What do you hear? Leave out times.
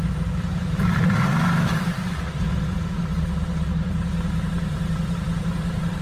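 Mercedes-AMG GT S's 4.0-litre twin-turbo V8 idling just after start-up in normal mode.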